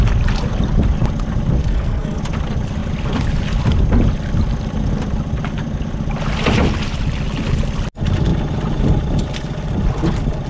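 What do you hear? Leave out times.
Wind buffeting the microphone over water lapping against a small aluminium boat, with scattered knocks and rattles as a mud crab pot is hauled aboard by its rope and handled on deck.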